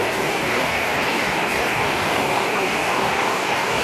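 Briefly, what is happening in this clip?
Munzur River rushing over rocks in shallow rapids.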